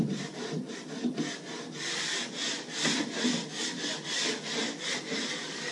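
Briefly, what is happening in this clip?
Steel finishing blade scraping joint compound along a plasterboard joint, in runs of quick rough strokes with pauses between them, while a topcoat is put on the joint.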